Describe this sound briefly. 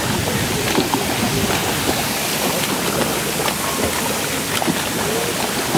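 Splashing of a swimmer doing front crawl in a pool: a steady wash of water noise broken by many small splashes from the arm strokes and kicks.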